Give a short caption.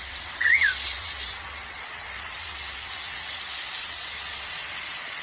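Steady hiss of a plant-misting system spraying fine mist.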